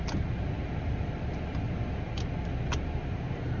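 Steady low rumble of a car heard from inside the cabin, with a few faint ticks.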